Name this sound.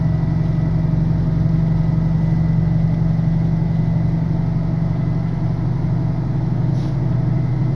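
diesel train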